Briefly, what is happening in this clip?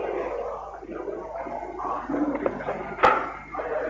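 Indistinct talk of people nearby.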